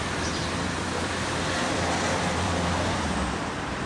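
Street traffic noise: a passing motor vehicle's low engine drone swells about one and a half seconds in and drops away near the end, over a steady outdoor background.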